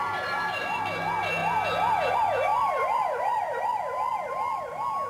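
Fire engine sirens wailing in a fast rising-and-falling yelp, about three cycles a second, fading away over the second half.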